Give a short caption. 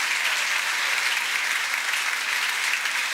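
A congregation applauding: steady, dense clapping by many hands that keeps up without a break.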